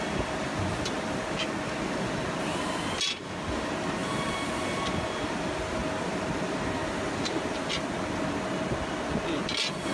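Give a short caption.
66-ton CNC press brake running with a steady mechanical hum and hiss while aluminium checker-plate profiles are bent.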